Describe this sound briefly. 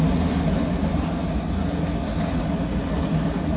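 A steady low mechanical drone with a faint hum, and a few faint light clicks.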